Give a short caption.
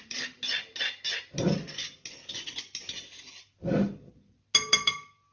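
Metal spoon clinking and scraping rapidly against a marble bowl, knocking ground saffron out of the bowl into the mixing liquid.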